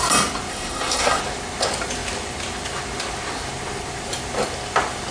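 A soldering iron set down into its metal coil stand with a sharp clink about half a second in, followed by a few fainter clicks as wires are handled.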